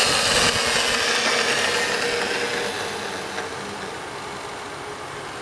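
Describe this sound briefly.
Milwaukee 4210-1 magnetic drill press running with no load.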